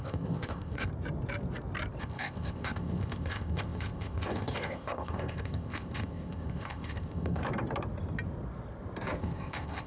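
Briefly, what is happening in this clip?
Slater's hammer working natural roofing slate.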